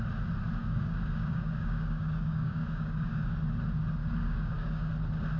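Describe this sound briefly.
A car driving steadily along a road: an even mix of engine and road noise with a constant low hum, holding the same speed throughout.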